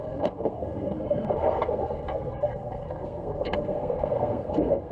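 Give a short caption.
Underwater sound of a swimming pool picked up by a camera on the pool floor.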